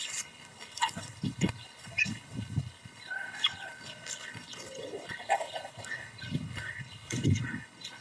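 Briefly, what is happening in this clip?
Domestic fowl, a rooster and guinea fowl, giving scattered short sharp calls and a few softer clucking notes, with several dull low thumps.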